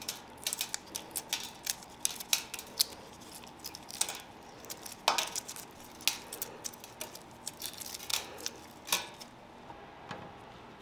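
The shell of a soft-boiled egg crackling as it is peeled by gloved hands: a quick, irregular run of small sharp clicks and crinkles that thins out near the end.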